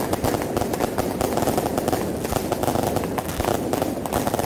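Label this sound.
fireworks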